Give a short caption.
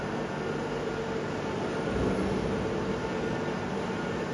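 Steady mechanical running noise with a constant hum, a machine at work.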